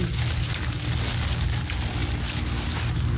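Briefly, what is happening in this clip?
Eating and food-handling noises: plastic food gloves crinkling and small crunches and clicks as fresh leaves and pounded chicken salad are picked up and chewed.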